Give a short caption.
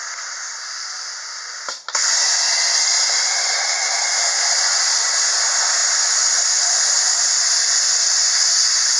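Cutting torch cutting through the steel plate that held a trailer jack.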